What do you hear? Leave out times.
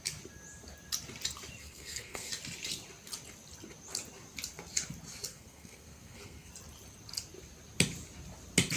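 Someone eating instant noodles and boiled egg with a metal spoon from a ceramic plate: the spoon clinks and scrapes on the plate again and again.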